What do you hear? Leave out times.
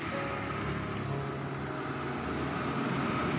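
Road traffic running past.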